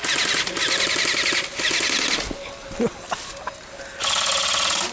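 Airsoft electric guns firing full-auto bursts, a rapid rattle of about 15 to 20 shots a second. Three short bursts come in the first two and a half seconds, then a longer one near the end.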